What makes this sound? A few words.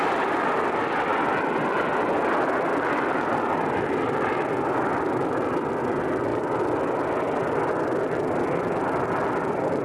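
jet airliner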